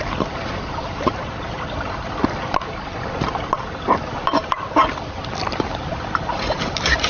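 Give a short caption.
Knife scraping the scales off a whole fish on a wooden cutting board: irregular sharp clicks and short scrapes as the blade rasps the scales and taps the board.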